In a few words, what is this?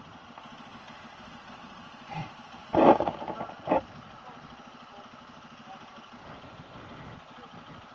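scooter engine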